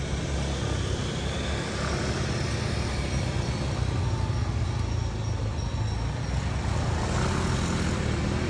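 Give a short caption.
Riding a Honda Click motor scooter through city traffic: steady engine and road noise, with the engine notes of other vehicles rising and falling as they pass.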